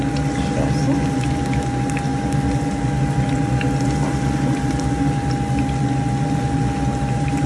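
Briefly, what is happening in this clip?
Several cheese dough balls deep-frying in hot oil: a steady bubbling sizzle, dotted with small crackles, over a steady hum.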